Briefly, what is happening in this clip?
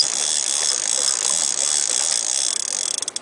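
Spinning fishing reel being cranked steadily.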